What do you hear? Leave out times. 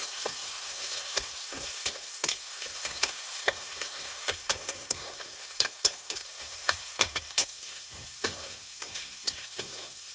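Chopped tomatoes and onion frying in plenty of oil in a steel kadhai.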